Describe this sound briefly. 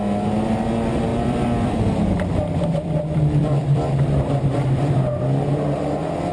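Euro Rod race car's engine running hard under race load. Its note climbs steadily as the car accelerates and drops sharply as it lifts off, several times over, like laps of a short oval.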